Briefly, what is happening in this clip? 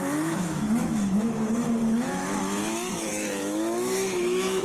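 Porsche 911 rally car's air-cooled flat-six engine revving hard, its pitch rising and falling again and again with throttle and gear changes.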